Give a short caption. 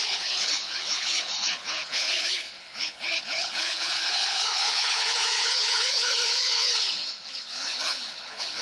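Small nitro engines of 1/8-scale RC off-road buggies, a Kyosho MP9 Inferno and a Losi, whining around the track, their pitch rising and falling quickly as they accelerate and lift off.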